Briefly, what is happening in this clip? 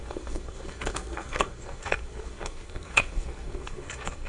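Close-miked biting and chewing of grilled lamb chops, with many irregular small clicks and crackles as the meat is torn from the bone and chewed.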